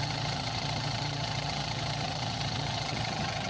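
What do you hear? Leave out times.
Captain mini tractor's diesel engine running steadily.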